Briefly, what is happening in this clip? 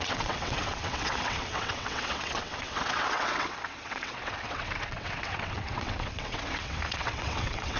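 Mountain bike riding down a dirt trail: tyres rolling and crunching over the ground, with frequent sharp clicks and rattles from the bike and a steady low wind rumble on the microphone.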